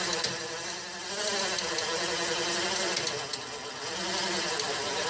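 12-volt ATV winch on a pickup truck crane running under heavy load, reeling in cable to lift a stone of several hundred pounds. Its steady whine wavers in pitch and loudness as it strains.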